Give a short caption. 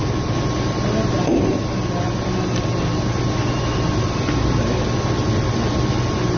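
Steady workshop background noise.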